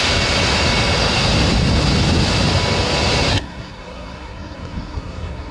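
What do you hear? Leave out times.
Jet engine noise from a B-1 Lancer bomber's four turbofans: a loud, steady rumble with hiss that swells and ebbs.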